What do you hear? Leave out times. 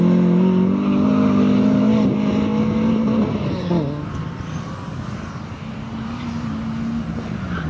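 Renault Clio rally car's engine revving hard through a tight turn, with tyres squealing.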